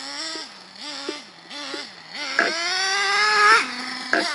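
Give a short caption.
Small nitro glow engine of a Traxxas T-Maxx RC monster truck running and revving up and down with the throttle as it drives.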